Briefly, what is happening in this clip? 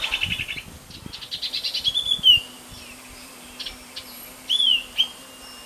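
Sirtu songbirds calling.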